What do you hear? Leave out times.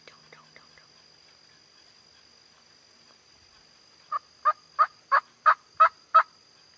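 Turkey yelping.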